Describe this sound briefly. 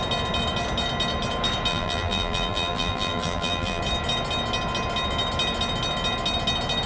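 GP9 diesel-electric locomotive running steadily as it moves slowly with a string of tank cars in tow.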